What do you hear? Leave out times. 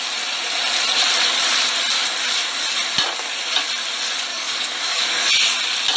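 Three-cup chicken wings sizzling and bubbling in their sauce in a frying pan over high heat, with scattered pops and crackles: the sauce is being reduced.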